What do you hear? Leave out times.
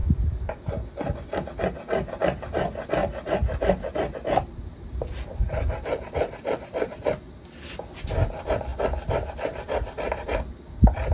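A small violin maker's thumb plane shaving the arch of a violin plate in quick, short strokes. The strokes come in runs broken by brief pauses.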